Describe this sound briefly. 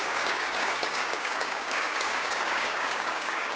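Audience applauding. The clapping breaks out all at once and holds steady.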